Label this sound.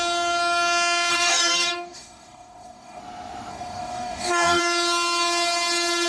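passenger train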